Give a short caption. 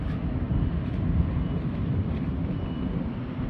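Four-cylinder diesel engine of a Consolidated Pneumatic towable air compressor running steadily, a low even rumble with a few faint light ticks.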